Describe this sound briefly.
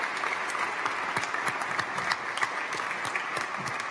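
Audience applauding steadily.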